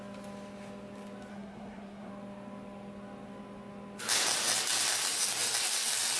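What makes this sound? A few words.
welder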